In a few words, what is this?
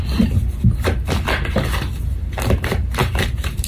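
playing cards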